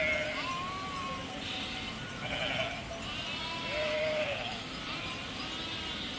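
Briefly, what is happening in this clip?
Steady rush of a small waterfall spilling into a pool, with an occasional bleat from a flock of sheep and goats.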